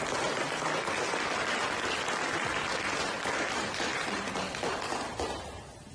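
Audience applauding, dying away about five seconds in.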